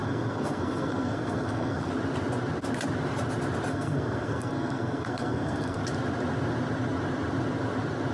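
Steady background hiss of room noise, with a few faint short clicks and taps.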